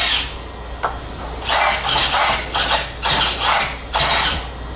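Hobby servos and 3D-printed plastic utility arms of an R2-D2 replica, giving short bursts of whirring and scraping as the arms swing in and out of the body, with one click about half a second in.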